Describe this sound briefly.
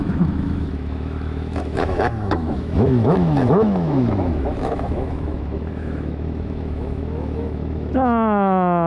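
Motorcycle ridden at a steady speed.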